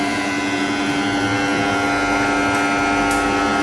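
Steady hum made of several fixed tones over a faint hiss.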